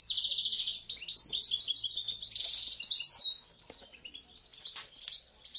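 Several caged songbirds singing and chirping. A loud, rapid trill comes in the first second, followed by a run of quick repeated phrases until about three and a half seconds in, then fainter scattered chirps.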